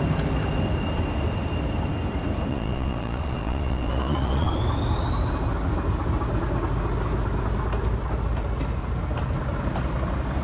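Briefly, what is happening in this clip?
Class 40 diesel locomotive's English Electric 16-cylinder engine running.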